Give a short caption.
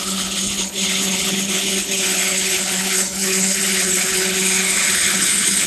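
Freight train tank cars rolling past on the rails.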